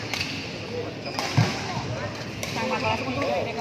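Badminton rally: sharp cracks of rackets striking the shuttlecock, about one every second or so, over background chatter in a large hall, with a single heavier thump about one and a half seconds in.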